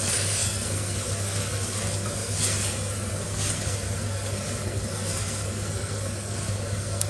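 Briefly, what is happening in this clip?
Goat liver masala sizzling in a stainless steel kadai as yogurt is stirred into it with a spatula. The spatula scrapes the pan in short strokes, with a steady low hum underneath.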